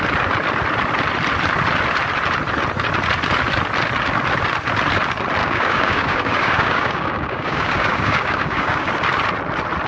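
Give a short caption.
Wind rushing over the microphone of a phone filming from a moving vehicle, mixed with road and engine noise.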